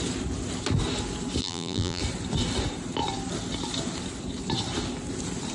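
Gloved hands tossing damp mugwort leaves with rice flour in a metal bowl: soft rustling broken by about six light knocks and clinks against the bowl.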